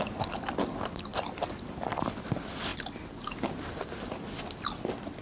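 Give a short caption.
Close-miked chewing and crunching of crisp, sugar-coated filled churros.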